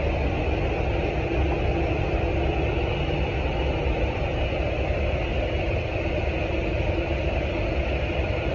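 Steady low machinery drone with a constant hiss above it, heard from inside an airliner's cargo hold; it holds level without change.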